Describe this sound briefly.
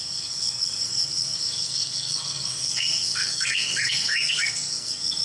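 Steady high-pitched insect chorus.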